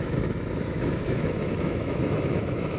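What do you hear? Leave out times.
Strong wind buffeting the microphone: a steady, rumbling roar with a few faint clicks over it.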